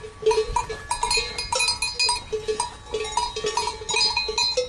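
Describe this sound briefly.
Several cowbells on grazing cattle clanking irregularly as the cows move about, the bells ringing on overlapping notes.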